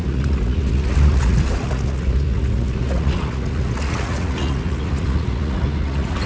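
Wind buffeting the microphone outdoors: a heavy, fluctuating low rumble with a lighter hiss over it.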